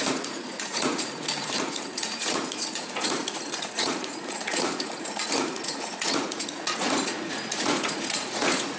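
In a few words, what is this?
metalworking machine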